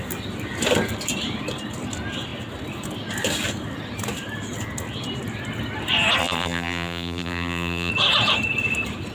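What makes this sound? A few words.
crow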